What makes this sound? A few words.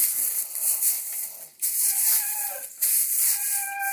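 hay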